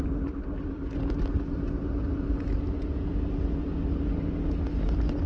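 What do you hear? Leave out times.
A car driving at road speed, heard from inside the cabin: a steady low rumble with a constant droning hum, and scattered light ticks and knocks.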